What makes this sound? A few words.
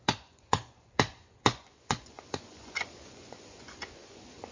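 tapping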